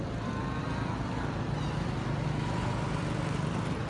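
A motor vehicle's engine running with a steady low hum, growing slightly louder in the middle.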